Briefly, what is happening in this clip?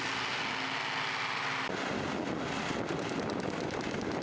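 Ursus tractor engine running steadily as it pulls a manure spreader.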